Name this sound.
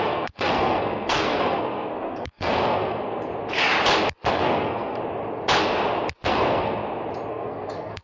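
pistol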